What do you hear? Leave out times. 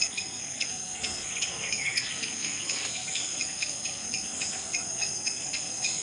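A steady, high-pitched insect chorus with a fast, even pulsing trill.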